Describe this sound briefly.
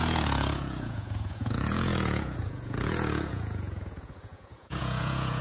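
ATV engine revving hard under load, its pitch rising and falling several times as the quad ploughs through a flooded mud track, with water hissing and splashing off the tyres.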